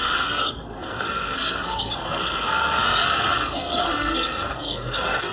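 Many caged birds chirping and chattering together: a steady, dense chorus with repeated short, high chirps.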